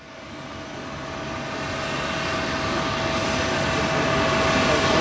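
Twin-engine jet airliner's engines at full takeoff thrust on the takeoff roll: a broad rushing roar with a steady whine through it, growing steadily louder.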